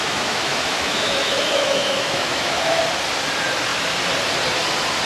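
Steady rush of an indoor waterfall's falling water.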